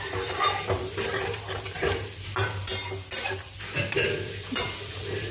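Thick chilli-garlic-curd chutney paste sizzling in oil in a steel pan while a plastic spatula stirs and scrapes through it in irregular strokes. The paste is being cooked down until the oil separates from it.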